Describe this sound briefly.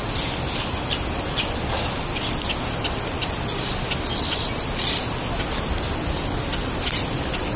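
Insects trilling in a steady high-pitched drone.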